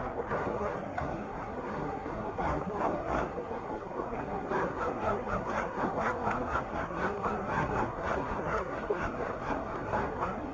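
Hand saw cutting through a wooden log in rhythmic back-and-forth strokes, each stroke a rasp of the teeth through the wood.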